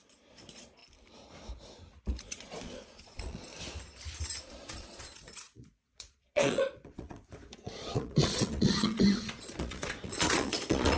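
Irregular knocks, rustles and clatter from someone moving through a house with a phone in hand, busiest and loudest near the end.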